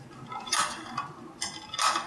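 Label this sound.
hex driver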